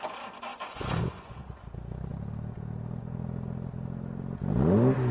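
Jaguar E-type Series 1's straight-six engine being started: about a second of cranking, a loud catch, then a steady idle. About four and a half seconds in it is revved once, the pitch rising and falling back.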